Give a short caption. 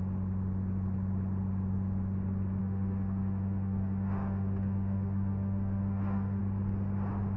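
Steady in-cabin drone of a Honda Civic Si's K20Z3 2.0-litre four-cylinder engine and its tyres while cruising at about 45 mph.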